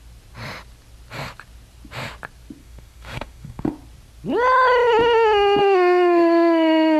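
A cat yowling: one long, drawn-out call starting about four and a half seconds in that rises briefly and then slides slowly lower in pitch. Before it come a few short breathy sniffs close to the microphone.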